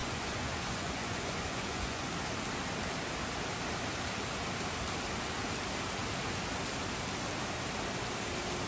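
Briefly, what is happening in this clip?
Steady rain falling on a street and the trees over it: an even, unbroken hiss.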